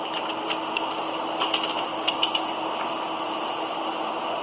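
A few light clicks from a computer keyboard and mouse, several bunched together about two seconds in, over a steady hum and hiss from the microphone.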